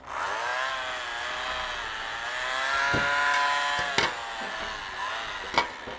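Pampered Chef Multiflex Plus cordless hand tool's electric motor whining as it spins up, then running steadily while its beaters mash potatoes in a glass bowl. From about two and a half seconds in come a few sharp clinks as the beaters knock against the glass bowl.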